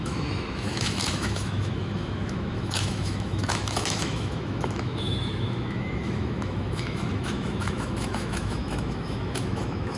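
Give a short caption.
Rustling and scattered sharp clicks of a Topps cricket trading-card pack being opened and its cards handled, over a steady low hum.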